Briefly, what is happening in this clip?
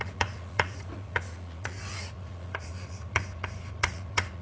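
Chalk writing on a chalkboard: about a dozen irregular sharp taps and short scrapes as symbols are written.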